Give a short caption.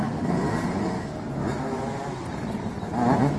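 Several motoball motorcycles revving and running as their riders jostle for the ball, engine pitch rising and falling.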